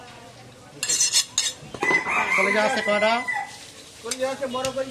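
A knife scraping on a wooden chopping block about a second in, then a loud, drawn-out animal call lasting about a second and a half, followed by shorter calls near the end.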